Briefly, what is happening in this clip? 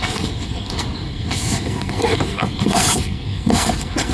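Plastic trim piece under a BMW F32 tail light being handled and pressed into place, giving scattered sharp plastic clicks and knocks.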